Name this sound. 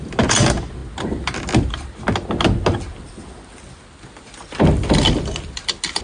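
ATV engine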